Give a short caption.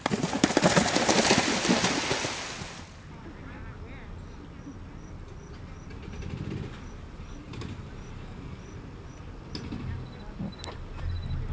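Horse splashing through the water jump on a cross-country course.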